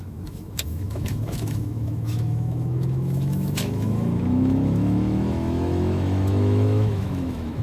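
BMW M5 E39's 5-litre naturally aspirated V8, fitted with a Supersprint X-pipe exhaust, accelerating hard, heard from inside the cabin. The engine note climbs in pitch and gets louder, dipping briefly near the end before pulling on.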